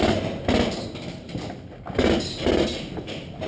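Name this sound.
footsteps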